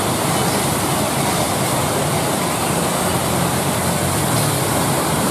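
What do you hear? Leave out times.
Steady low rumble of breaking surf mixed with the engine of a wooden fishing boat driving through the waves.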